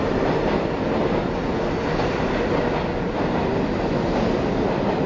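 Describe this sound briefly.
New York City subway train of stainless-steel cars running past the station platform, its steel wheels on the rails making a steady, loud noise.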